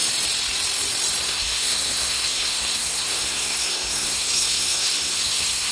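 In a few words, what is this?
angle grinder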